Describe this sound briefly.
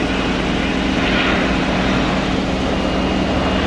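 Boeing 737-800 jet on short final, its CFM56 turbofans giving a steady hum and whine.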